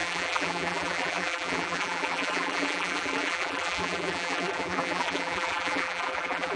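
Steady rushing wind and road noise with a crackling edge, from a camera riding on a moving vehicle through city traffic.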